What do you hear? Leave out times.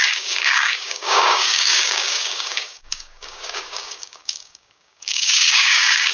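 Dry soap curls crunching and crackling as hands squeeze and crumble them, including pressed soap-curl roses, in repeated crinkly bursts.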